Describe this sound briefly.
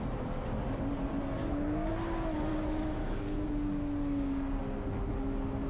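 Turbocharged BMW S54 inline-six of an E46 M3 race car running hard at high revs. The pitch holds fairly steady, drifting slightly up and down.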